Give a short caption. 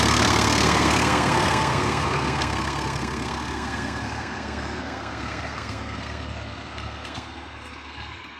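Sonalika DI-50 RX tractor's diesel engine running steadily while pulling a rotary tiller through dry soil.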